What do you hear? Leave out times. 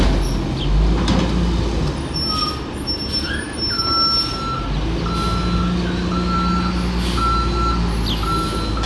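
Crane Carrier LET1 garbage truck's diesel engine running, with scattered clanks and knocks.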